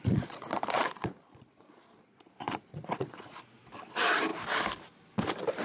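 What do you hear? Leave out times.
Cardboard shipping case being handled and the trading-card boxes inside moved.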